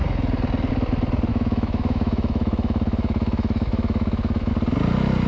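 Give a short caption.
Dirt bike engine running under load as it is ridden along a rough track, its revs rising and falling constantly with the throttle.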